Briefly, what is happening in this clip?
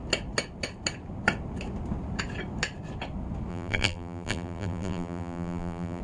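Kitchen knife dicing green bell pepper on a ceramic plate: runs of sharp clicks as the blade strikes the plate, with short pauses between runs.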